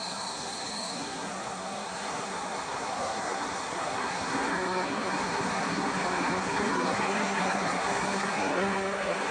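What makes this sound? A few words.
freight train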